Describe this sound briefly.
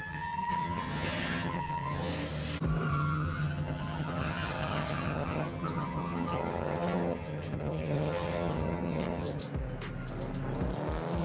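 Drift cars sliding sideways under power: engines revving up and down as the throttle is worked, with tyres squealing and screeching on the asphalt. The sound changes abruptly a couple of times as one car's pass gives way to another.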